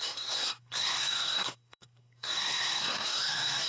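Cordless drill driver spinning screws into an aluminium extruder barrel housing, in three short runs with silences between them; the last run is the longest. The motor whine rises and dips in pitch as the drill speeds up and slows.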